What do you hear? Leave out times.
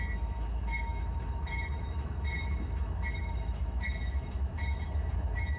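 GE diesel freight locomotives rumbling past.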